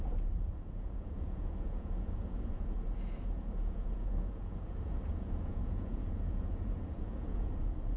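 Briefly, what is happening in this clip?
Steady low rumble of a car driving, heard from inside the cabin: engine and tyre noise.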